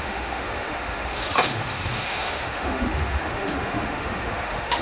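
Water poured from a steel tumbler into pressure cooker pots of sautéed mutton, tomato and spices, the stage of adding water before pressure-cooking. The pour is strongest about one and a half seconds in, with a few light clicks.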